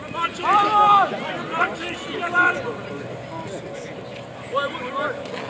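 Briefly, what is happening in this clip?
Players and sideline spectators shouting across an outdoor rugby pitch.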